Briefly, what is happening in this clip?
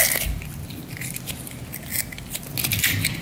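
Masking being peeled and picked off the piston bores of a freshly painted Brembo brake caliper: faint, short tearing and scraping sounds with scattered small clicks.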